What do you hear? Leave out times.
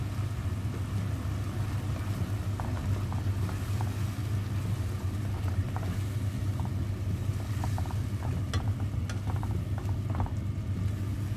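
Chicken pieces sizzling and simmering in a creamy sauce in a nonstick pan, with a spatula stirring and scraping in scattered clicks. A steady low hum runs underneath.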